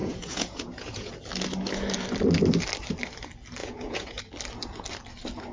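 Paper banknotes and a leather wallet being handled: crinkling and rustling paper with small scrapes and clicks, and one louder bump about two seconds in.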